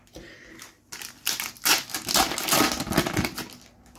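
Foil wrapper of a Panini FIFA 365 Adrenalyn XL card sachet crinkling as it is torn open: faint rustling, then a dense run of irregular crackles starting about a second in.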